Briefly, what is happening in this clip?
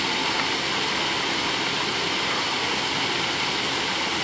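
Steady rushing of falling water from an artificial waterfall, an even noise with no separate splashes or calls.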